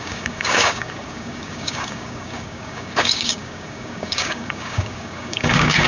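Soft rustling of fur on a cushion with light jingling of collar tags and a bell as a border terrier and a kitten play, in a few short bursts. About a second before the end a steady hum with sharp clicks comes in.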